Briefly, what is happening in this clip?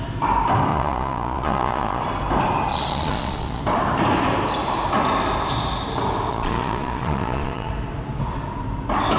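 Racquetball rally.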